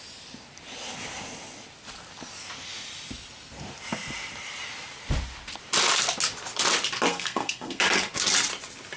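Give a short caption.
Shaky, heavy breathing and sniffing of a person crying, with a few soft knocks.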